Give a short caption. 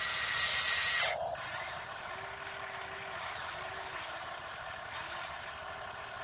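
Huina 580 RC excavator's electric motors whining steadily as the arm and bucket work in the mud.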